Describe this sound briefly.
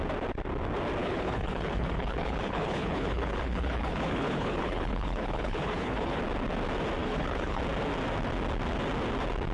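Freight train passing right beside a ground-level camera: a loud, steady rumble of wheels and cars with wind buffeting the microphone.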